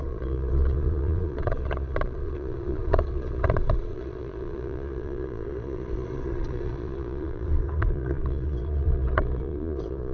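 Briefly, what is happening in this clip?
A car's engine and tyre rumble heard from inside the cabin while driving.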